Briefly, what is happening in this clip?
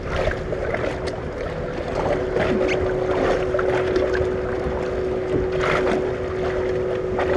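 A boat's motor running with a steady two-tone hum, over wind and water lapping against the hull, with scattered small knocks and splashes.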